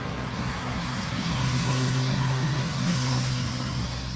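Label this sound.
vehicle engine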